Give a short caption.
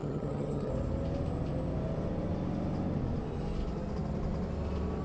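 1998 MAN NG 262 articulated city bus's diesel engine idling steadily.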